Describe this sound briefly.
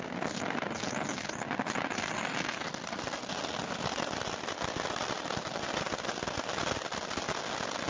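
Silver Dragon cone fountain firework spraying sparks.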